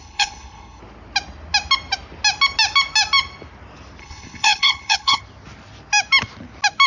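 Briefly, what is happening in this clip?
The squeaker inside a plush dog toy, squeezed rapidly again and again.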